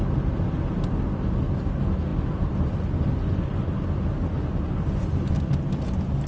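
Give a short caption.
Car engine and road noise heard from inside the cabin of a moving car, a steady low rumble with a faint whine.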